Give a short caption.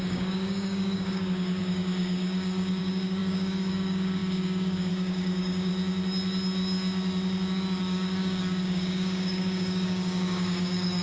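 Quadcopter's four brushless motors (Tiger Motor AT2216 1250kv) with 10x4.7 slow-fly props, humming steadily in flight.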